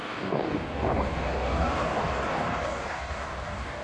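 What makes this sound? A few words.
diesel locomotive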